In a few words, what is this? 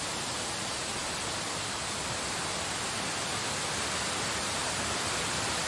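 wind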